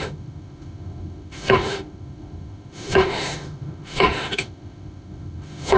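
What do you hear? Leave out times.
Chef's knife cutting a tomato into wedges on a wooden cutting board.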